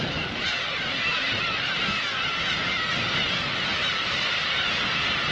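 A dense colony of black-tailed gulls calling over one another, a constant din of many overlapping cries, with a low rumble underneath.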